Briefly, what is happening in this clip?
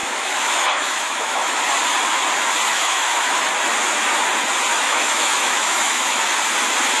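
Category 5 hurricane wind and driving rain, a loud, steady rush of noise without let-up, heard through a window from indoors.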